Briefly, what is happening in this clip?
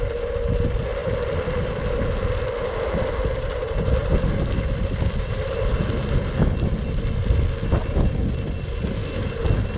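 Wind buffeting the microphone and tyre rumble on asphalt from a Xiaomi Mi 1S electric scooter gaining speed downhill.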